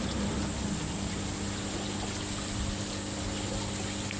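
Aquaponics water pump humming steadily under a constant trickle of running water.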